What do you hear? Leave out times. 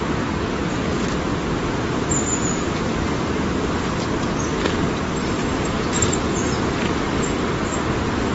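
Small songbirds giving short, high, thin call notes now and then, over a faint steady outdoor background, with a few light clicks and taps scattered through.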